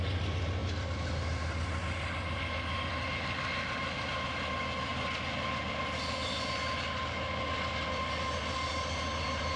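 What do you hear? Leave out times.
Diesel locomotive hauling empty iron-ore hopper wagons round a curve, with a steady high wheel squeal over the train's rumble.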